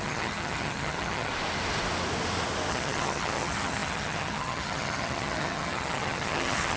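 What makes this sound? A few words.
ocean surf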